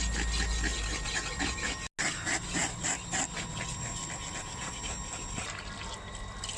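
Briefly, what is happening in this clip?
Water from a hose splashing and running over a python's body on a tiled floor, with irregular wet slaps and drips as a hand rubs the scales.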